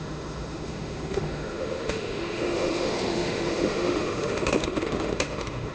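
Two-rail O scale model steam locomotive running under power on its track: a steady electric motor and gear whine that grows louder as it runs, with a few sharp clicks near the end.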